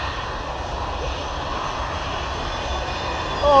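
Single-engine F-16 Fighting Falcon's jet engine on landing approach, still some way off: a steady rumbling roar, with a faint high whine coming in near the end as the jet closes in.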